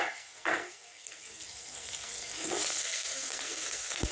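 Pieces of fish roe sizzling as they fry in hot oil in a kadai, with a steel ladle scraping and stirring them in the pan. The sizzle grows louder about three seconds in, and the ladle knocks once against the pan near the end.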